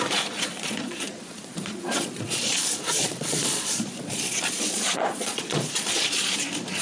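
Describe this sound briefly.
A sheet of cardboard being handled and folded by hand: irregular crinkling and rustling of the paper, with occasional sharp clicks as creases are pressed in.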